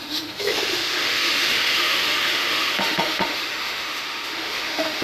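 Chopped tomatoes and green chillies hitting hot oil in a pot, setting off a frying sizzle about a second in that eases off toward the end. Around three seconds in, a few quick ringing metal clinks.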